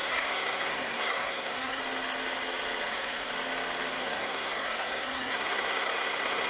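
Harbor Freight 1x30 belt grinder, converted to a variable-speed DC motor, running steadily while a lathe tool held in a wooden jig is ground against the sanding belt: an even grinding hiss over the hum of the motor.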